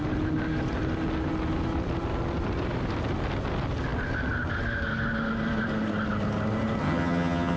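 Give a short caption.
Club 100 racing kart's two-stroke engine, recorded on board, revving up and down several times as the kart accelerates and brakes around the lap.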